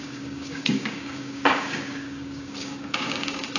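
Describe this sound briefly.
A cardboard box scraping and bumping on a wooden floor as a cat shifts about inside it: a run of short scuffs and rustles.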